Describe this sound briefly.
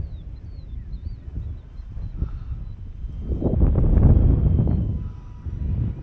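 Wind buffeting the microphone in gusts, with the twin electric motors and propellers of an E-flite Beechcraft D18 model plane running faintly as it makes a pass.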